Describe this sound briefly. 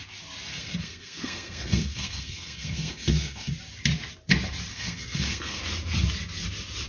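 Sponge scrubbing the inner plastic walls of a refrigerator: steady, rough rubbing strokes.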